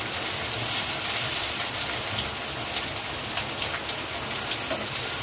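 Chopped green chillies, spring onion greens and garlic greens sizzling in hot oil in a steel kadhai, a steady crackling hiss, with a light click near the end.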